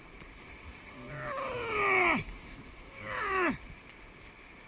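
Two loud yells from rafters, each about a second long and falling in pitch, over the steady rush of whitewater rapids.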